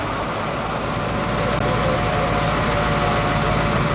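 A large vehicle engine running steadily, an even low rumble with a faint steady hum over it.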